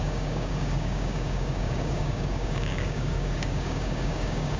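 Steady engine and road noise heard inside a car's cabin as it drives along a snow-covered road, tyres running through the snow.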